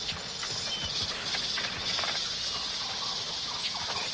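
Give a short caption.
Tropical jungle ambience: a steady high insect drone, with scattered short bird calls and small rustles.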